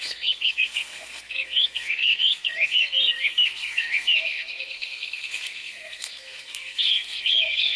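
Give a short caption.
Woodland birds chirping and singing, quick repeated calls throughout.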